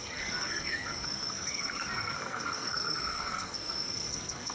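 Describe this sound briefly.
Dawn chorus: a steady high insect trill pulsing throughout.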